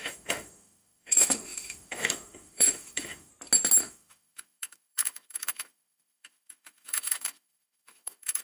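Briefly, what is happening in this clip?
Metal tools clinking and clicking against the clutch of a Honda GX35 brush cutter as a socket wrench works the clutch shoe bolts loose.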